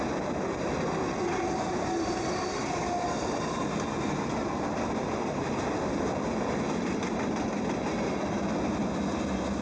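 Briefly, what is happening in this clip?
A diesel freight train passing close by.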